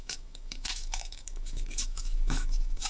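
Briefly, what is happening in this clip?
A sheet of paper being folded and creased by hand on a cutting mat: rustling, crinkling and scraping strokes as the fingers press and run along the folds.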